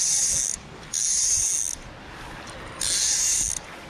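Click-and-pawl drag of a budget Martin 5/6 fly reel buzzing as fly line is stripped off by hand in three pulls of under a second each: at the start, about a second in, and about three seconds in.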